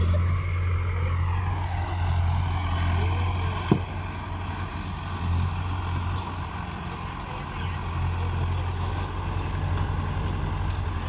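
Farm tractor engine running steadily as it pulls a digging implement through the soil of a potato field. One sharp knock comes about three and a half seconds in.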